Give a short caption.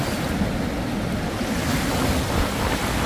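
Ocean surf washing onto the beach in a steady rush, with wind buffeting the microphone.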